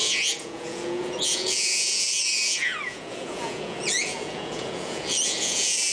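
A baby's high-pitched squeals, a run of short falling squeaks and two longer shrieks, over the steady rumble of a metro train running.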